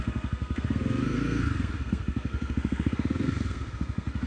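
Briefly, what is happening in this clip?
Honda CRF250 Rally's single-cylinder engine running under load while riding, with the revs rising and falling as the throttle is worked and a few brief dips where it comes off the throttle.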